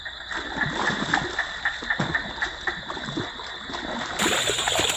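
Hooked striped snakehead thrashing at the water's surface as it is reeled toward the bank: a run of irregular splashes.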